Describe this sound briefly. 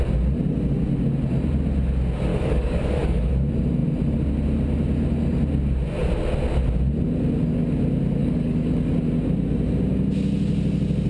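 Kenne Bell–supercharged 5.4-litre V8 of a Ford F-150 Lightning running at a steady speed on a chassis dyno, with no rise in revs.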